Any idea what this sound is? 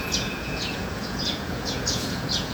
Soundscapes > Urban
Ambient sounds from my flat in West Africa. You can hear birds chirping in the trees and traffic police directing traffic. This was recorded during the afternoon rush hour where people tend to drive a little aggressively.